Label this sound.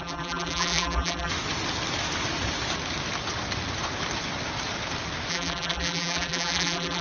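rain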